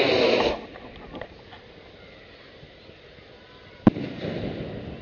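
A firework launches from a rack of tubes with a loud rushing whoosh that stops under a second in. About three seconds later there is a single sharp bang as it bursts overhead, followed by a hiss.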